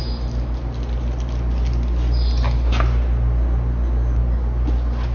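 Steady low machinery hum of a workshop with a slow, regular throb, broken by a few short high-pitched chirps or squeaks.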